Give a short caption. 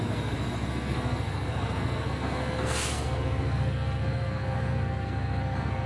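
EMD SD45 locomotive's 20-cylinder diesel running as it passes and draws away.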